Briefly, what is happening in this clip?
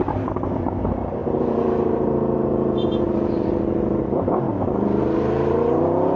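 Yamaha YZF-R1 inline-four engine through an Akrapovic full exhaust system, ridden hard. The revs climb and fall several times as the bike accelerates, shifts and backs off.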